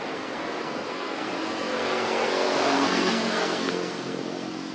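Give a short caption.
A motor vehicle passing.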